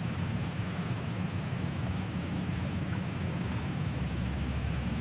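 Night chorus of crickets and other insects: a steady, high-pitched trilling.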